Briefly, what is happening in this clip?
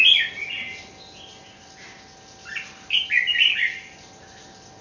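Red-whiskered bulbul singing.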